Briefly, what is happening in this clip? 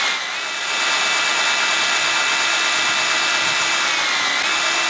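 Avhrit 21-volt cordless hammer drill in rotary-only drill mode, no hammer action, boring into a cinder block.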